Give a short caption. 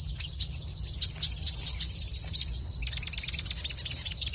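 Sunbirds chirping: a dense, continuous run of short, high, rapid notes, over a steady high whine.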